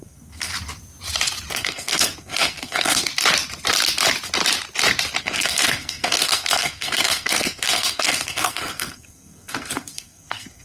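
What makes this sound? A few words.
wrapping paper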